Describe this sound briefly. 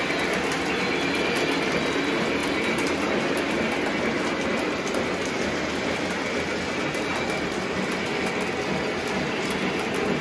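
Model train running along the track with a steady clickety-clack over the rail joints, growing a little louder as it comes closer.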